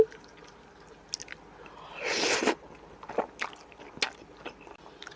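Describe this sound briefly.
Close-up eating sounds of a person chewing noodle soup and bread.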